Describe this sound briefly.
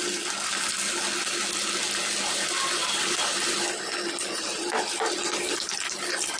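Batter-coated baby corn deep-frying in hot oil.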